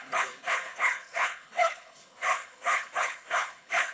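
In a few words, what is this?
dog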